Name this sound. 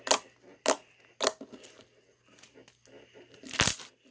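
slime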